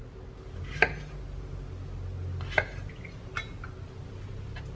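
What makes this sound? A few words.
knife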